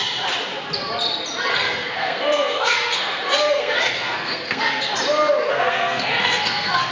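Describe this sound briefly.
A basketball bouncing on a hardwood gym floor with repeated sharp impacts during play. Indistinct voices of players and spectators shout and call out in the large gym.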